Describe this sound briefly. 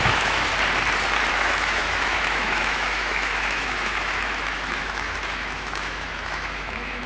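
Audience applauding.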